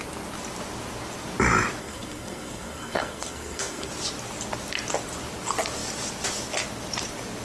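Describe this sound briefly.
A four-toothed baby chewing and gumming a piece of challah, with small wet mouth smacks and clicks scattered throughout.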